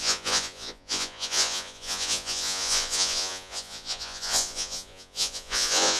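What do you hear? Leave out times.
Plastic postal mailer bag crinkling and rustling in irregular, stop-start handling as it is opened.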